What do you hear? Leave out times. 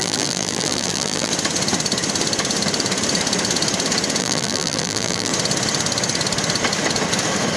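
Motorised railway track car (jigger) running steadily along the rails, its small engine chugging under way.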